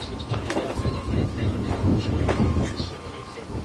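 Outdoor ambience: a steady low rumble with indistinct voices and scattered short knocks and clicks.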